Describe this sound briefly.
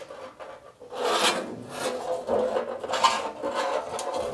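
Steel Porsche 911 fuel tank scraping and knocking against a steel welding table as it is handled and turned over.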